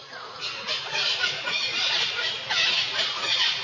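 Macaques squealing and screeching: a run of harsh, high-pitched calls that starts about half a second in and grows louder.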